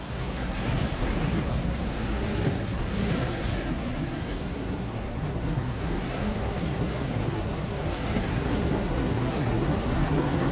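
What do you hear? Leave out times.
Storm surf on a rocky coast with wind: a steady roar of breaking waves.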